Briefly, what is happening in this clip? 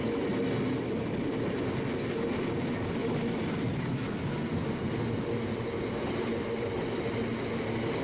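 Drax biomass hopper wagons of a freight train passing close at speed: a loud, steady rumble of steel wheels on the rails.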